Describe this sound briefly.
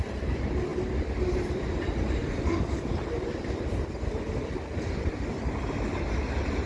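Freight train of covered hoppers and boxcars rolling past, its steel wheels on the rails making a steady rumble.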